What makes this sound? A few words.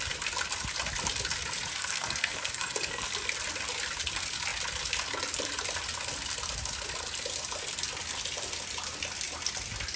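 fountain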